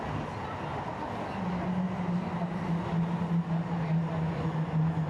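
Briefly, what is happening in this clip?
A Sendai Subway Tōzai Line linear-motor train running between stations, heard from inside the passenger car: a steady rumble with a low hum.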